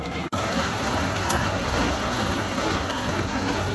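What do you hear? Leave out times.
A large vehicle's engine idling steadily.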